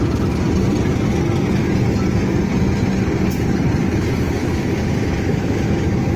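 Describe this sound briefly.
Train running on the rails: a steady, loud rumble of wheels on track.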